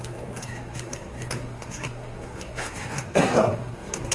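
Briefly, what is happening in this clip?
Clay poker chips clicking against each other in many small irregular clicks, as chips are handled and riffled at the table.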